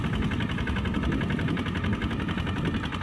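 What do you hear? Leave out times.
Kubota RT140 single-cylinder diesel engine running steadily with a fast, even knocking beat while the tractor plows mud.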